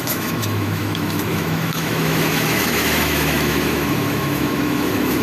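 Low steady mechanical hum that swells about two and a half seconds in, with a single sharp click about one and a half seconds in.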